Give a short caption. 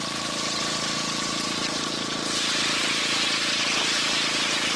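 A few clicks.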